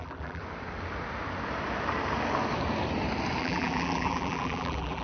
Sound effects > Vehicles
Car driving by. Recorded with a phone on a cold, cloudy day.